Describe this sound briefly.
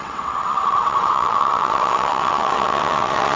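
A train passing close by on the rails.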